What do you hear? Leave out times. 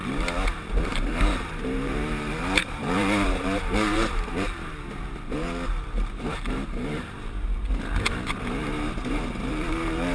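A KTM dirt bike's engine revving up and down again and again while it is ridden over a rough trail, with scattered knocks from bumps.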